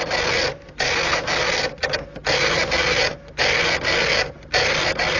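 Dot matrix printer (Telecom MP 182) printing, its pin print head buzzing across the page in repeated passes about a second long with short breaks between them, about six in all.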